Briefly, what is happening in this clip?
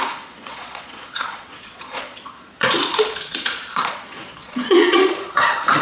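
Crunching bites and chewing of raw red chili peppers.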